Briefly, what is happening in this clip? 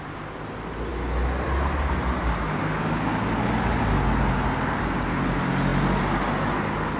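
City street traffic.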